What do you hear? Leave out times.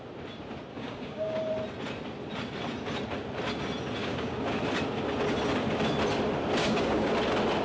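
Diesel locomotive hauling passenger coaches on a 760 mm narrow-gauge line approaching and passing close by, the engine running and the wheels clicking over rail joints.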